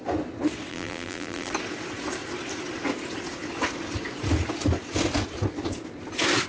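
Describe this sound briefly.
A silicone pastry brush dabbing a wet wash onto unbaked cinnamon rolls in a glass baking dish, with scattered taps and knocks against the dish.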